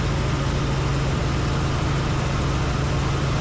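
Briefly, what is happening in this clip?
Helicopter in flight, its engine and rotors running steadily and loudly: a constant low hum under an even rushing noise.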